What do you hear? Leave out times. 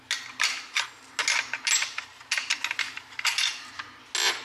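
Irregular metallic clicks and clinks of steel Crosman Powerlet CO2 cartridges being handled and fitted into the open CO2 chamber of a plastic-and-metal BB gun magazine.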